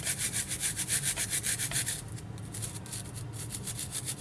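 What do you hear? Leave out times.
A scrub sponge rubbed briskly back and forth between wet hands. The rapid, scratchy strokes come in several bouts with short pauses between, over a steady low hum.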